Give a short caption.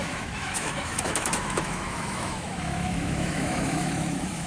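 Light metallic clicks and taps as a steel rule, scriber and square are handled on a steel sheet and workbench.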